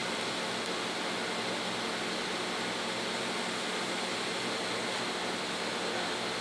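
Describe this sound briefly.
TIG welding arc burning steadily at about 300 amps while a hot pass is laid in carbon steel pipe: an unbroken hiss with a low hum underneath.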